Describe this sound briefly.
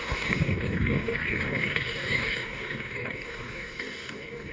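Scuba diver breathing through a regulator underwater.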